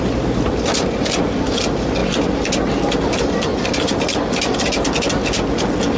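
Bamboo fortune sticks rattling in their cup as they are shaken: a quick, irregular run of light clicks and clatters.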